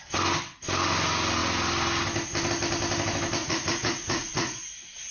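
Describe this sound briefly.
Hydraulic foot pump being worked stroke by stroke to drive a chain pull on a car body's dented rear panel.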